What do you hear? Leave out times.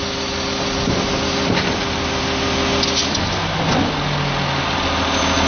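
A Heil Multitask SL garbage truck's engine running while its hydraulic cart tipper lifts a plastic residential cart, tips it over the hopper and lowers it again.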